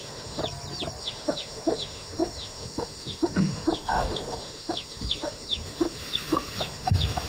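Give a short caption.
Chickens clucking softly in a bamboo coop, faint.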